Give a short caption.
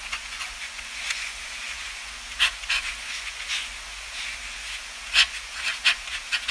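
Extra-fine steel nib of a TWSBI ECO fountain pen scratching across paper in quick, irregular handwriting strokes, faint and dry.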